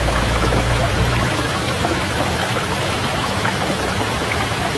Zhonggua Rd., Puli Township, 南投縣 - Small streams
The sound of water streams
Zoom H2n MS+XY